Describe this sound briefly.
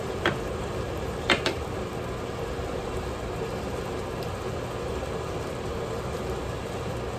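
Steady hum and hiss from the gas stove, where green salsa is simmering in a pan.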